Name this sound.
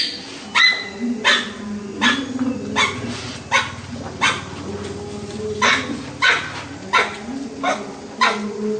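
monkey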